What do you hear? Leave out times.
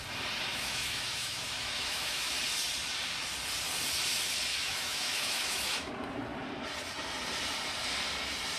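Oxy-fuel cutting torch hissing steadily as it preheats and cuts the steel tooth pockets off an auger flight.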